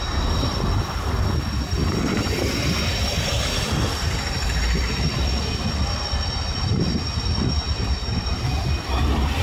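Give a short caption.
Road traffic passing along a busy town road, a steady rumble of cars and engines.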